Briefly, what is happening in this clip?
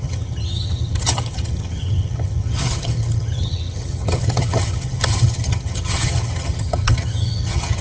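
Hand-turned pulley-driven fan blower whirring steadily, blowing air into a smoking clay furnace.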